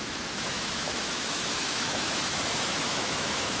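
Steady rush of water spilling through the gates of a river dam.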